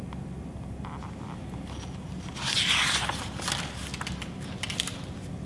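Stiff picture-book pages being turned, a paper rustle and scrape lasting about a second, about two and a half seconds in, over low room hum.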